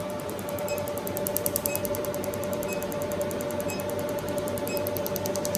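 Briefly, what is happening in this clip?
RevLite SI Q-switched Nd:YAG laser firing rapid pulses at the skin, a fast steady ticking over the console's constant pitched hum.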